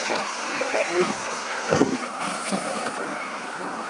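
Indistinct voices of several people chatting beside a wood campfire, over a steady hiss, with one voice briefly louder about two seconds in.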